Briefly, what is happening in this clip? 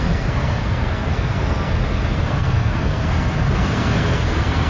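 Street traffic noise: motor vehicles running nearby, a steady low rumble.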